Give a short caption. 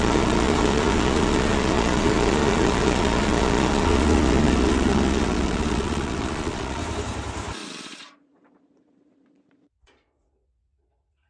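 Homemade bandsaw sawmill's gasoline engine started on an electric starter.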